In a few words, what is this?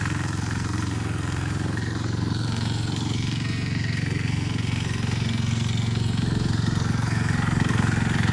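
tiller engine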